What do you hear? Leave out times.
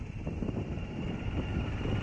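Busy street traffic: a steady rumble of motorcycles and other vehicles, with short horn toots and voices in the background.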